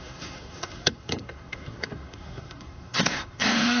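Cordless electric screwdriver with a Torx 25 bit: a few light clicks and taps as the bit goes onto a screw, a short burst of the motor, then near the end the motor runs steadily with a whine as it backs out a blower motor housing screw.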